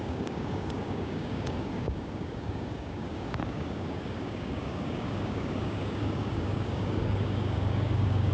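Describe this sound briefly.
Fast, muddy river rushing over a stony bed in rapids: a steady rush of white water.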